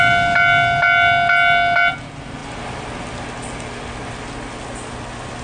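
Japanese railway level-crossing warning bell ringing in a steady beat of about two strikes a second, cutting off about one and a half seconds in as the crossing clears behind a passing train. A steady hiss remains.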